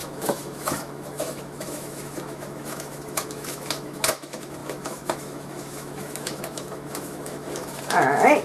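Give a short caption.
Glass food-storage containers clinking and knocking against each other and the tabletop as they are unpacked, mixed with cardboard packaging being handled.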